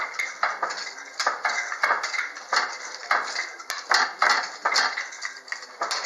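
West African narrow strip handloom being worked: a quick, irregular run of sharp clacks, about two a second, as the shuttle passes and the beater is pulled against the cloth.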